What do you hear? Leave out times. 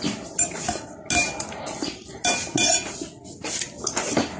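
Metal spoon clinking against a ceramic bowl while eating porridge: a string of sharp clinks with short ringing.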